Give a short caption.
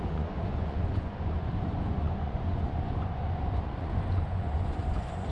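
Steady low rumble of outdoor city street and traffic noise, picked up by a GoPro action camera carried at walking pace.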